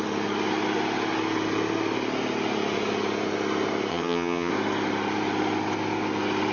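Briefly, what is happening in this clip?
Mercedes-Benz Unimog's diesel engine running steadily as the truck drives on, a constant even drone.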